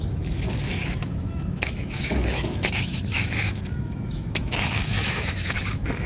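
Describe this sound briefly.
Irregular rustling and scraping noises with a few sharp clicks, over a low steady hum.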